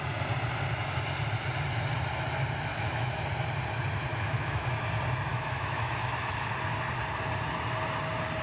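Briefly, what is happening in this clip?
Airbus A330 twin-jet airliner on its takeoff roll, engines spooling up.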